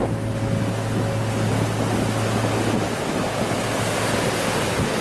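Atlantic surf breaking and washing over rocks in a steady rush, with wind buffeting the microphone. A low steady hum fades out about halfway through.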